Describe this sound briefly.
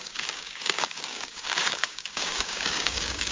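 Dry fallen leaves and twigs crackling and rustling in irregular bursts as gloved hands and a knife push through undergrowth and leaf litter on the forest floor.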